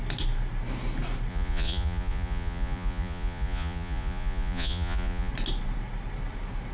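About four faint, sharp clicks of a computer mouse, spaced unevenly, over a low steady hum.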